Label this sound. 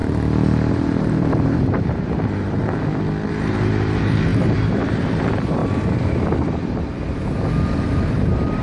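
jet engine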